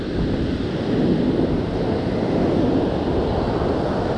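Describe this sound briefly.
Breaking ocean surf washing steadily, with wind buffeting the microphone in uneven gusts.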